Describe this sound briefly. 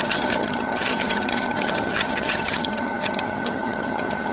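A plastic mirror (bump) cube being turned fast by hand, its layers clattering in rapid clicks in runs with a couple of short pauses. A steady whine sits underneath throughout.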